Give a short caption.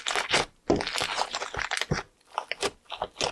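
Fluffy slime with small beads being squeezed, folded and stretched by hand, giving a run of sticky crackles and pops.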